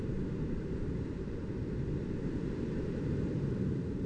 church, migojnice, slovenija - stony water font
Griže, Slovenia, 15 February 2014